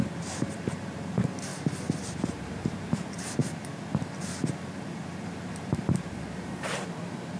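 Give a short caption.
Typing on an iPad's on-screen glass keyboard.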